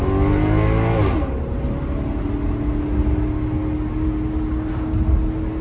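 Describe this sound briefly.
Maserati GranTurismo's Ferrari-built V8 engine and exhaust under way.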